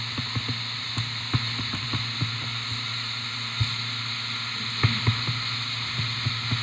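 Low steady hum and hiss with scattered soft taps of a stylus on a touchscreen as a word is handwritten.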